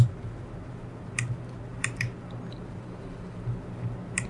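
About six scattered, faint clicks of a computer mouse and keys, the loudest just after the start and a close pair about two seconds in, over a faint low steady hum.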